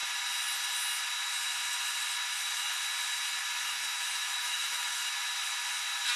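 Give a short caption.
Shoe finishing machine running with a steady whine while the edge of a shoe's sole and heel is ground against its sanding wheel.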